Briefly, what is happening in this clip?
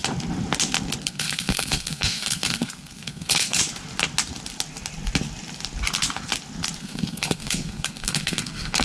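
Wood campfire crackling and popping.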